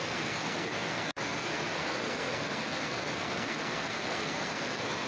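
Steady rushing roar of Bridalveil Fall's water and spray, cut off for an instant about a second in.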